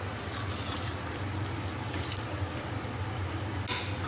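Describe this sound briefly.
Spoon stirring cooked dal in a stainless steel pressure cooker, with a few sharp clinks of the spoon against the pot.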